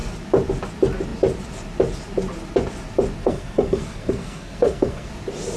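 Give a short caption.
Dry-erase marker writing on a whiteboard.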